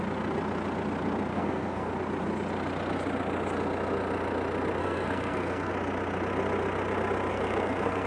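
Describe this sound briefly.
Small tractor's engine running steadily at constant speed as it drives in gear, towing a PTO-driven hay rake, with a thin steady whine over the engine for much of the time.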